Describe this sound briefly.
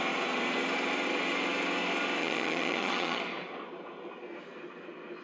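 Engine sound from the sound module in a scale RC Land Rover Defender 110, played loud and steady at high revs through its speaker.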